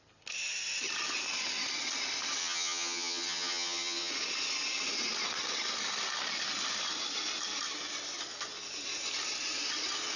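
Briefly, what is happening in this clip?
A battery-powered Tomy Plarail toy train's small electric motor and gears whirring as it runs along plastic track, with many small rattling clicks.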